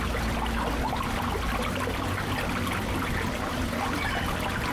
大竹村, Dawu Township - water and Birdsong
Watercourse below the ground, The sound of water, Birdsong, Small village
Zoom H2n MS +XY